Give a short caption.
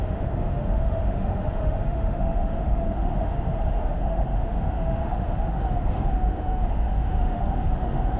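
LA Metro D Line subway train running underground, a steady loud rumble with a droning hum over it.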